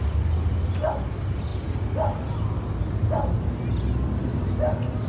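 Birds calling in the background: one short call repeats about once a second, with thin higher chirps between, over a faint steady low hum.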